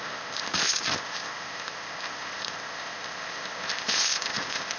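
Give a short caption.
Plastic piping bag crinkling in four short bursts as it is squeezed to pipe chocolate batter, with a few light clicks and taps in between.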